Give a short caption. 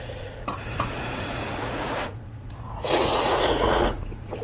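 A person eating ramyeon noodles close to the microphone.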